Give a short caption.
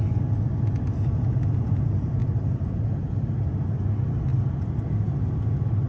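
Steady low rumble inside the cabin of an Airbus A350-900 in flight: its Rolls-Royce Trent XWB engines and the rush of air past the fuselage, heard from a window seat over the wing.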